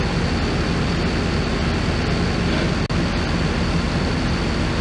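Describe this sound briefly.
Heavy-duty pickup truck engine running steadily as the truck backs slowly toward a loaded trailer, with a steady low hum.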